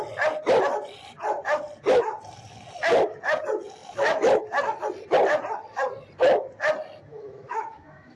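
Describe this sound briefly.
Dogs barking.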